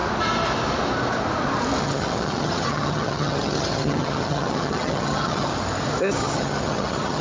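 Steady city street ambience: the even hum of road traffic passing below, with a few faint knocks in the middle.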